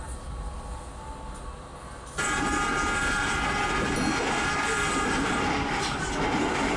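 Passenger train running on the rails with a low rumble. About two and a half seconds in it gets suddenly louder, and a steady high ringing of several tones sounds over the rattling of the cars.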